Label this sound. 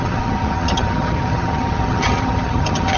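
computer mouse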